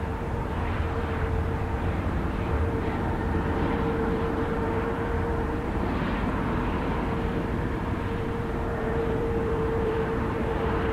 Lithuania, from Vaikutenai mound
just distant traffic from an ancient mound